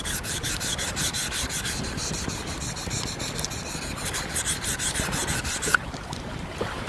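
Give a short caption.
Puukko knife blade being sharpened on a round hand-held whetstone puck.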